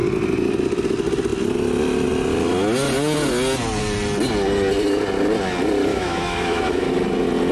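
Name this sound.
dirt bike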